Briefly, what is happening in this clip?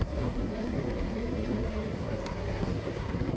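Go-kart engine running hard, heard from on board, its pitch rising and falling as the kart slows for corners and accelerates out of them.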